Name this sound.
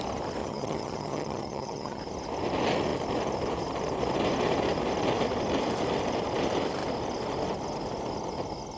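fountain firework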